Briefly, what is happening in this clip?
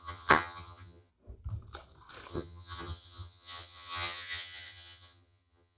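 A product box being unboxed by hand: plastic wrap and cardboard packaging tearing and crinkling, with a run of clicks and rustles.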